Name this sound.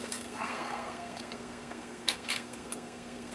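battery terminal hardware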